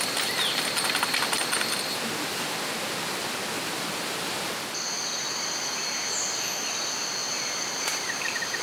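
Tropical forest ambience with a steady high insect drone and light rustling clicks during the first two seconds. About five seconds in it changes to a night chorus of insects: two steady high trills, with a few rustles and clicks near the end.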